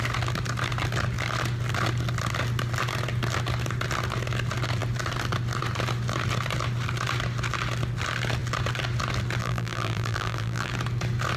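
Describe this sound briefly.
Wet blue cellulose sponge being torn apart by hand.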